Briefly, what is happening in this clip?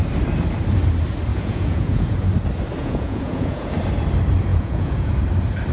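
Cars of a BNSF intermodal freight train, carrying double-stacked containers and trailers, rolling past on the near track: a steady loud rumble and clatter of steel wheels on the rails that keeps on without let-up.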